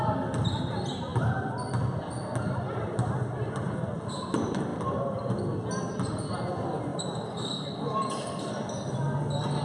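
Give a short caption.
A basketball game in a gym: a basketball bouncing on the court amid the indistinct voices of players and spectators, echoing in the large hall.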